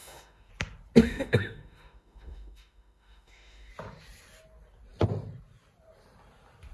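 A person coughing a few short, sharp times, one cough about a second in coming as a double, another about five seconds in, with a light click in between.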